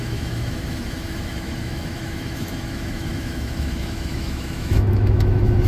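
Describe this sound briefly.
Pickup truck engine idling, heard from inside the cab.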